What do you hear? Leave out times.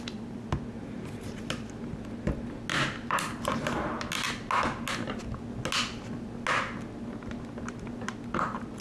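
Irregular clicks, knocks and short scrapes of a screwdriver and a thin flat tool prying at the plastic case of a Motorola Ultra Classic 2 brick phone, working to split it open.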